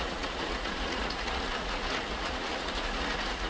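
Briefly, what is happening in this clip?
A steady, even rushing noise like heavy rain.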